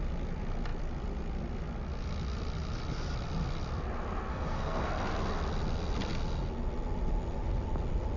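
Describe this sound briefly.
Wind rushing over an action camera's microphone, with tyre noise from a road bike rolling along pavement, a steady low rumble.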